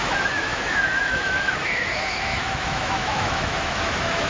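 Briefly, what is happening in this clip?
Large fountain's jets spraying and falling into its pool: a steady rush and splash of water. People's voices mix in faintly.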